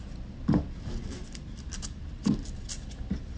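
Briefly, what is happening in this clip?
Trading cards and their plastic holders being handled: scattered light clicks and rustles.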